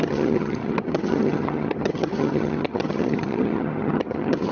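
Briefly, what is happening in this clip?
Hallmark Fireworks 'Love It Loud' barrage firework firing continuously.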